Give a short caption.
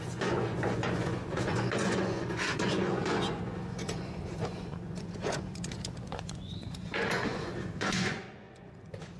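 Notching and bending the top end of a pre-painted steel standing seam roof panel with hand tools: a run of irregular metallic clicks, snips and clanks.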